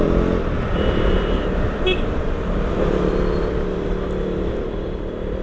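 Motorcycle riding in city traffic: its engine running steadily under wind rumble, with a vehicle horn tooting briefly about two seconds in. The sound grows quieter toward the end.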